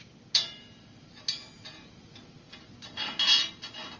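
A steel threaded stud clinking against a plasma-cut steel plate as it is set into a hole, with a sharp ringing clink about half a second in, another about one and a half seconds in, and a louder cluster of metal clinks and rattle a little after three seconds in.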